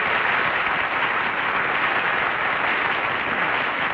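Studio audience applauding, a steady dense clatter of many hands clapping, heard through the narrow, dull sound of an old television kinescope recording.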